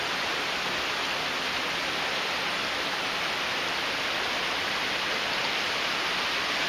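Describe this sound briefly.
Shallow creek water rushing over a sandstone streambed and a small cascade, a steady hiss.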